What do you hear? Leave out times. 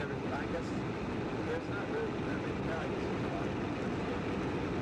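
Steady engine and road noise inside a moving taxi's cabin, with indistinct talk mixed in.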